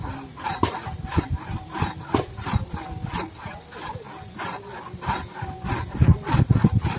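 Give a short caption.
Two-man crosscut saw cutting through a log by hand.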